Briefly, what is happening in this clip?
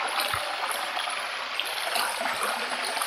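Small forest brook running and trickling over rocks in low cascades.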